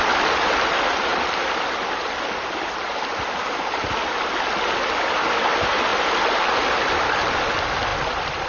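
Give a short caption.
Steady rush of running water, like a stream or fountain.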